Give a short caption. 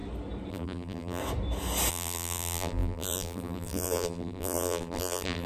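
Slurping chuka soba noodles.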